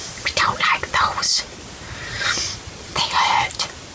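A person whispering a few short words, faintly, in several brief phrases.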